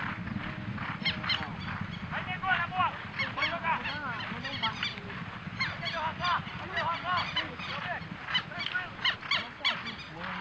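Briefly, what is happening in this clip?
Birds honking over and over in a dense series of short, bending calls, with the sharp knocks of galloping polo ponies' hooves on turf.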